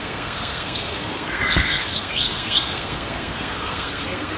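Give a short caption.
Birds calling outdoors.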